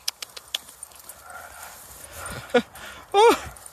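Two dogs in a tug-of-war over a stick in long grass: a few sharp clicks near the start, faint rustling, and a brief high-pitched cry that rises and then falls near the end.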